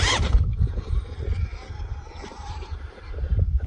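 FTX Ravine RC rock crawler's electric motor and geared drivetrain whirring as it climbs out of a dirt hole, loudest in a short burst at the start, then quieter. Low wind rumble on the microphone runs underneath.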